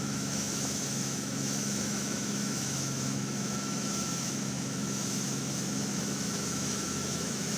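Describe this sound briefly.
Motorboat under way at speed: its engine drones steadily while water rushes and hisses along the hull.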